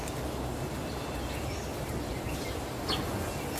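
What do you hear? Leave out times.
Outdoor street ambience: a steady low rumble.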